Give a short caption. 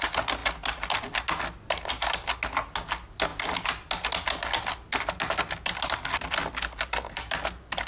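Rapid typing on a computer keyboard.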